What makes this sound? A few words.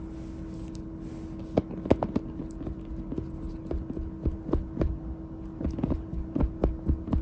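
foil wrapper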